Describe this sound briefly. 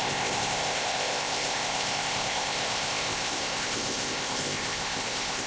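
Engine of a band sawmill running with an even, rhythmic beat.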